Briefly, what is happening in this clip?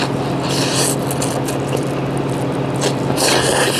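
Noodles being slurped from a bowl of clear beef soup: several wet slurps at intervals.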